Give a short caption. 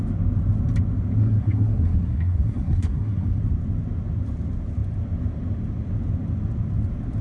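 Road noise inside a moving car's cabin: a steady low rumble of tyres and engine.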